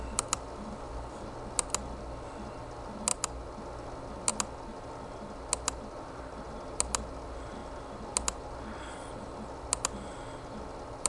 Sound effects > Objects / House appliances
CMPTKey-Blue Snowball Microphone Logitech M187 Mouse, Clicking Nicholas Judy TDC
A Logitech M187 computer mouse clicking.